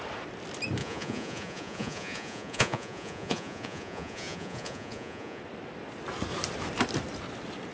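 Loaded solo whitewater canoe being dragged through brush and deadfall: the hull scrapes and rustles over branches, with sharp snaps and knocks of twigs and wood. The loudest snap comes about two and a half seconds in, with more near the end.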